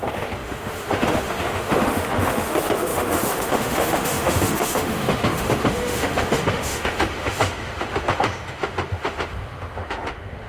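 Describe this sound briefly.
Electric train running over jointed track, wheels clicking rapidly over the rail joints.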